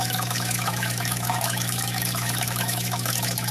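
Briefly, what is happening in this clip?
Aquarium filter running: water trickling and splashing steadily over a low, steady electric hum.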